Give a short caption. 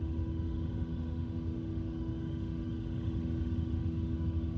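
Boeing 737-800's CFM56-7B turbofan engines at takeoff power as the jet lifts off and climbs, heard from inside the cabin over the wing. The sound is a steady low rumble under a whine made of several steady tones.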